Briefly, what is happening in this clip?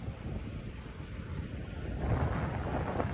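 Wind rushing over the microphone: a steady rumbling noise.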